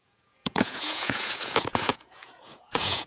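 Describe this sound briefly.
Handling noise on a phone's microphone.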